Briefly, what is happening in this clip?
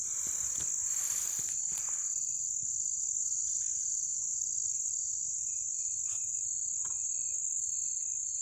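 Night-time chorus of crickets chirring in one steady, high-pitched unbroken trill, over a low rumble of handling or wind noise.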